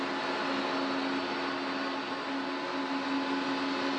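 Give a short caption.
Airliner turbine noise running steadily at low power: a constant rush with a steady hum and several held whining tones.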